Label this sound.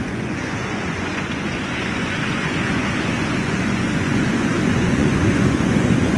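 ocean surf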